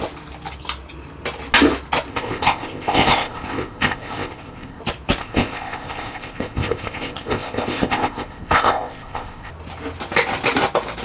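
Metal spoon scraping and clinking in a metal bowl of refrozen shaved ice, mixed with the crunching of mouthfuls of the ice. Irregular sharp crackles that come in clusters.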